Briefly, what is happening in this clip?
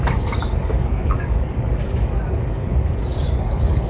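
An insect chirping in short, high, pulsing bursts that fall slightly in pitch.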